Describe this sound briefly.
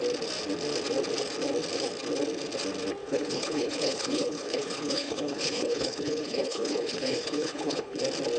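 MakerBot Cupcake CNC 3D printer running, its stepper motors whirring in quickly shifting tones as the extruder lays down ABS plastic.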